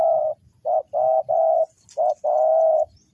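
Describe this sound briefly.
Spotted dove cooing.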